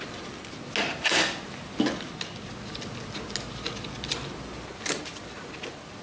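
Scattered small metallic clicks and knocks as a flyscreen's steel mounting bracket, spacer and bolt are handled and fitted by gloved hands, the loudest two close together about a second in.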